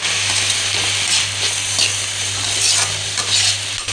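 Chopped tomatoes and onions frying in hot oil in a pan with a steady sizzle, and a spoon scraping and clicking against the pan every second or so as they are stirred while they soften.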